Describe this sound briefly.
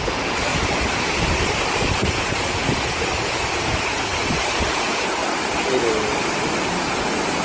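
Shallow stream water running steadily over a low concrete weir and around rocks, an even rushing hiss.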